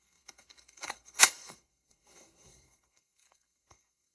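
Handheld circle paper punch snapping shut through a cardstock divider: one sharp click about one and a half seconds in, with paper rustling and small clicks around it as the punch is fitted over the edge.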